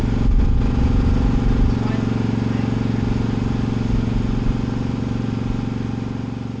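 An engine running steadily at a constant pitch, with a louder low rumble about half a second in; the sound fades out near the end.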